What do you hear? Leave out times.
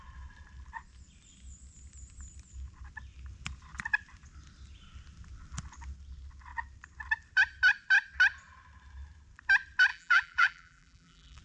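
Turkey yelping.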